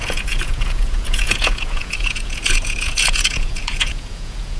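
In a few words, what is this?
fish splashing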